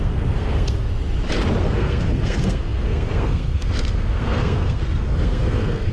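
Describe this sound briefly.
Wind buffeting the microphone of a mountain bike descending a loose gravel trail at speed, over a steady rumble of tyres on the dirt. Frequent short knocks and rattles come from the bike over bumps.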